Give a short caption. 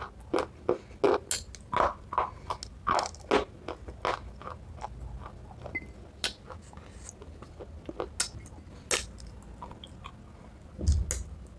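Close-miked crunching and chewing of dry white chalky clay: many sharp, brittle crunches as pieces are bitten and ground between the teeth.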